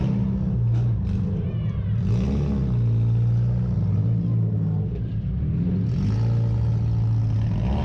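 Demolition derby car's engine running loud and low, revved up and dropping back several times.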